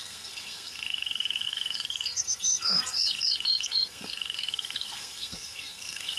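Frogs calling: a pulsed trill about a second long, slightly rising, repeated four times, with small birds chirping thinly above it. A brief falling sound cuts in about two and a half seconds in.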